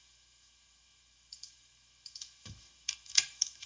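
A few computer keyboard keystrokes, scattered faint clicks and then a quick cluster of sharper ones in the second half, one with a low thud.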